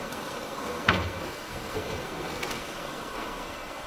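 Rustling and handling noise as a protective cover is pulled off a car body, with a single sharp knock about a second in and a few lighter clicks.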